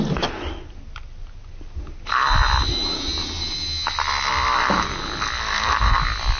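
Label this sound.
mini mixer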